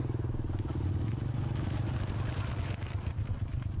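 Small single-cylinder underbone motorbike engine running loud and close as the bike rides past on a gravel track, with a fast, even pulsing.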